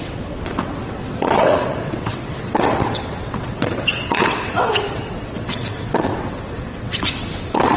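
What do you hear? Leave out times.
A long tennis rally on a hard court: sharp pops of the ball off the racquet strings.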